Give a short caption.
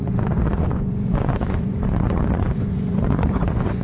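Jet boat's engine running steadily at speed, with the rush of its water jet and the water.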